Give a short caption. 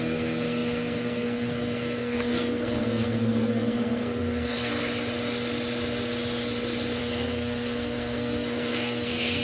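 Steady electrical hum with a faint hiss from the bench's running hot-air rework station, with a few light handling sounds.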